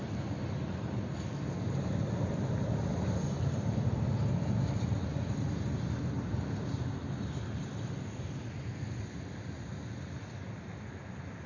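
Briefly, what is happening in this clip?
EG2Tv 'Ivolga' electric multiple-unit trains passing on the rails.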